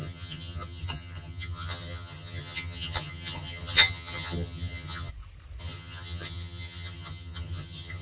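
Eating at a table: metal spoons clinking against glass bowls and plates, with one sharper clink about three and a half seconds in and a dull thump a little after, alongside small chewing and mouth sounds. A steady low rumble runs underneath.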